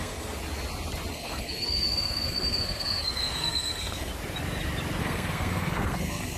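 Muddy floodwater rushing across a street as a steady noise over a low rumble. A thin high whistle-like tone sounds for a couple of seconds, starting about one and a half seconds in.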